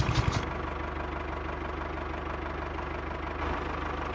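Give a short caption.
Small diesel engine of a miniature DIY tractor running fast with a rapid, even knock, belt-driving a model chaff cutter.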